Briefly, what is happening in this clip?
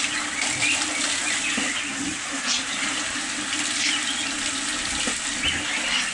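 Water running from a hose onto a dog being bathed, splashing over its coat and onto a wet concrete floor.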